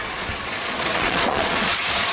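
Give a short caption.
Rustling of clothing and a backpack being lifted and pulled on, with a couple of light knocks.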